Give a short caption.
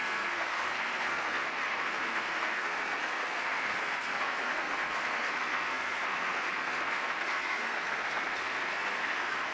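Long, steady applause from a large audience.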